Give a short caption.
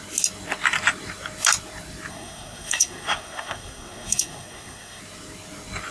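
Computer mouse clicking.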